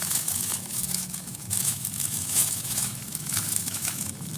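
Leaves and undergrowth rustling and crackling as a hand pushes through the plants, in uneven rustles.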